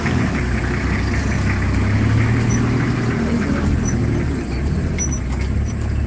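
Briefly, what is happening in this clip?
Vehicle engine idling: a steady low hum with a few faint high ticks.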